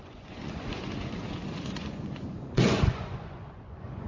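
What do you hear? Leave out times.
Aerial fireworks shells bursting.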